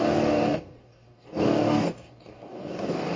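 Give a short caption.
Industrial high-speed lockstitch sewing machine closing a side seam. Its motor hums steadily while it is idle.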